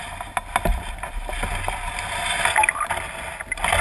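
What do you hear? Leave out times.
Muffled water sloshing and splashing against an action camera at the river's surface, with frequent knocks and bumps from handling.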